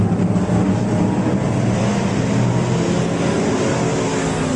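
A pack of pure stock race cars running flat out around a dirt oval: a loud, steady drone of several engines at once, their notes overlapping.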